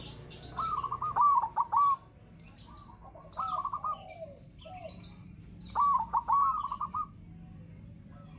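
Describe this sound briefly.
Zebra dove (perkutut) cooing.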